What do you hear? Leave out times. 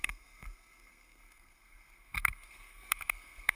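Snowboard sliding and scraping over groomed corduroy snow, heard through a helmet-mounted GoPro, with a steady low rumble and irregular sharp knocks and clicks as the board chatters over the snow.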